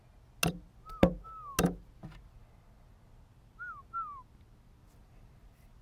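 Four sharp clicks in quick succession from chess moves during blitz play: pieces set down on the board and the chess clock's buttons pressed. A bird gives two pairs of short falling whistled notes, one pair among the clicks and another a couple of seconds later.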